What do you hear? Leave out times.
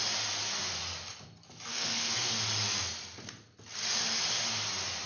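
Carriage of a flatbed home knitting machine pushed across the metal needle bed, knitting rows.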